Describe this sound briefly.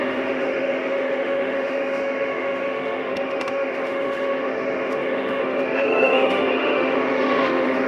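O-gauge model diesel locomotive running past on three-rail track.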